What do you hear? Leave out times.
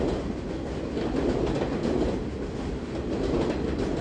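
R46 subway train pulling into an elevated station and slowing to a stop: a heavy rumble with the wheels clattering over the rail joints.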